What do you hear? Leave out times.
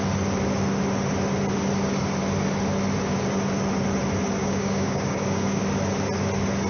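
Paint spray booth's ventilation fans running: a steady, loud drone of rushing air with a constant low hum.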